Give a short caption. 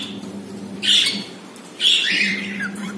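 Budgerigars chattering: a near-continuous run of short, high squawks and chirps.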